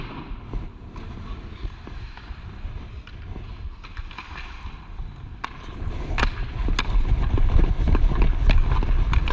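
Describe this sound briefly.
Ice hockey skate blades scraping and carving on the ice as a skater strides, with a handful of sharp clacks of a hockey stick and puck scattered through. Low rumble from wind and movement on a body-worn camera microphone comes and goes, strongest in two stretches.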